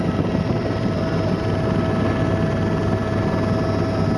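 Helicopter cabin noise: a steady drone of engine and rotor, with a constant high tone over it.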